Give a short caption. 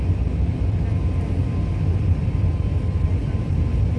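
Steady low rumble of a turboprop airliner's engine and spinning propeller, heard from inside the cabin while the aircraft rolls along the runway.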